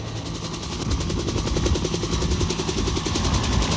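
Bell UH-1 'Huey' helicopter's two-blade main rotor beating in a fast, even rhythm of about ten blade slaps a second, growing louder from about a second in as it comes closer.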